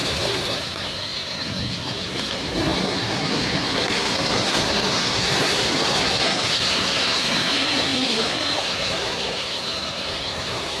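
A very large flock of mallards wheeling low overhead: a steady rush of many beating wings, with a few scattered calls mixed in.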